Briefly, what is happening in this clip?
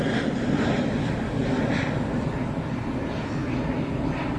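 Boeing 737-800's CFM56 jet engines at climb power passing overhead after takeoff: a loud jet roar with whining tones that fall in pitch as the airliner goes by and draws away.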